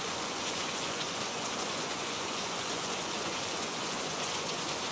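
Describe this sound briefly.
Steady rain falling: a dense, even hiss of drops with faint individual ticks.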